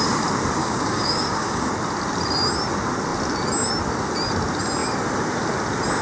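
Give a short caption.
Steady rush of wind and surf on an exposed sea cliff.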